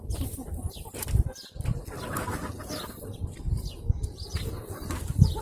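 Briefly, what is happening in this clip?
Birds chirping over an uneven low rumble.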